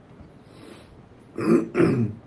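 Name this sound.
throat clearing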